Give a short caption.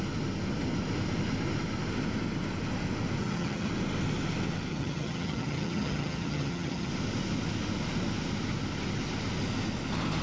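Claas Lexion 460 combine harvester running at working speed while cutting oilseed rape: a steady drone of engine and threshing machinery.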